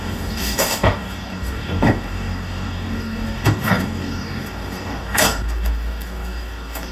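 Metal clicks and knocks from a hand-operated rod-bending jig as its steel handle and pins are moved and seated: a couple of knocks about a second in, more around two and four seconds, and one sharp loud clank about five and a half seconds in. A low steady hum runs underneath and cuts off near the end.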